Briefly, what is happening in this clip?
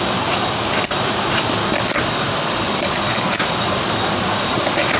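Kitchen knife cutting vegetables on a wooden chopping board.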